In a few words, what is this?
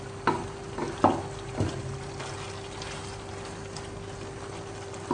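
stirring spoon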